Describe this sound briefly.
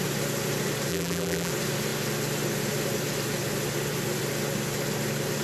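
Kitchen exhaust fan running with a steady hum and rushing noise.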